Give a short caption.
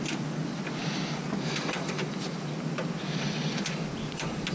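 Small metal parts handled by nitrile-gloved hands as a bolt and washer are threaded in by hand: scattered light clicks and glove rustling.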